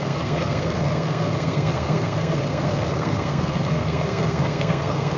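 Pot of chicken and broccoli in sauce simmering on the cooker, over a steady low hum.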